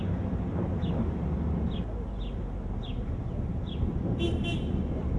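City street ambience: a steady traffic rumble with a bird chirping repeatedly, and a short double toot of a car horn about four and a half seconds in.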